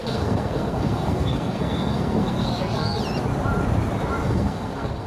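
Outdoor ambience: a steady background hiss with small birds chirping now and then, fading out near the end.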